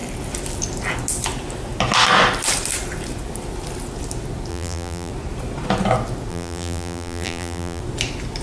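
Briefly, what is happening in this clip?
Kitchen shears snipping through a raw whole chicken in short, scattered clicks.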